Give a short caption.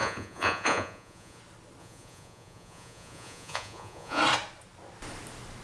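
Kitchen utensil knocking against ceramic dishes and a claypot.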